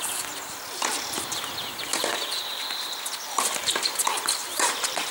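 Tennis ball being struck by rackets and bouncing on a hard court: sharp single pops at uneven gaps, a few bunched close together about one and a half seconds in and several more in the second half.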